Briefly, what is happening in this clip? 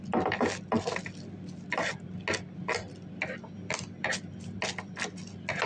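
Metal spoon clinking and tapping against a glass mixing bowl, many short irregular taps.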